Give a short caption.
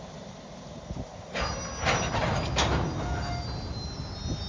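Freight train of open hopper cars rolling past on jointed track: a steady rumble of wheels and trucks.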